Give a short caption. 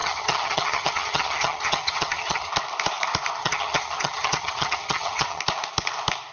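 Audience applauding in a council chamber.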